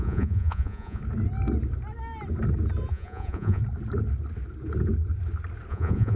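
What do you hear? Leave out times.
Heavy wind buffeting the microphone over a coastal rowing boat under oars in choppy water.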